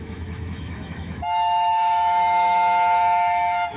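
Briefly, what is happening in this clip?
Indian Railways diesel locomotive approaching, its engine rumble growing.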